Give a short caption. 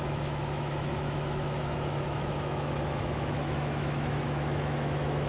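New Holland TL100 tractor's diesel engine running loud and steady up close, pulling a Bush Hog rototiller through the soil.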